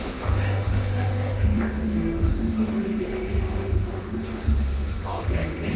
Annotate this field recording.
Activity center for the elderly in the community, Entertainment elderly, Binaural recordings, Zoom H4n+ Soundman OKM II